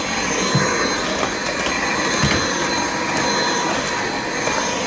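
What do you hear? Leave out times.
A stick vacuum cleaner running steadily: a motor whine over rushing air noise.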